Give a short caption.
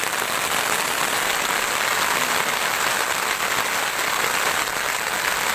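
Steady rain falling on leafy plants and fields: an even, unbroken hiss.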